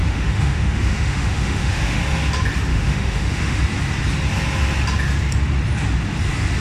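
Steady low rumble of machinery noise on a garment factory floor, with a few faint clicks.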